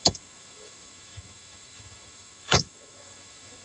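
Two sharp clicks over a quiet room: a light one just after the start and a much louder one about two and a half seconds later.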